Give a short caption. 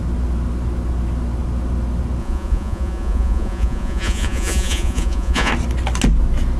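Steady low hum.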